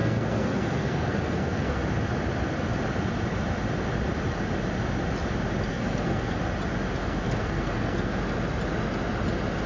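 Steady driving noise inside a vehicle's cab: road and engine noise as it rolls along at low speed.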